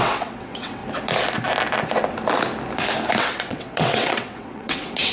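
Clear plastic takeaway food container being opened by hand: its snap-on lid is unclipped and pulled off in a run of irregular sharp plastic clicks and snaps.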